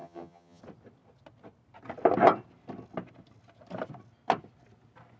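Hard plastic battery tray being handled and pushed down into its seat in an engine bay: a series of light knocks, clicks and scrapes, with a louder scrape a little under halfway through and a sharp click near the end.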